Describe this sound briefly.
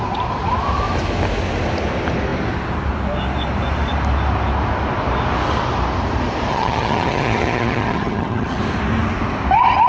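Steady low traffic rumble at a roadside stop. A brief rising police-siren chirp.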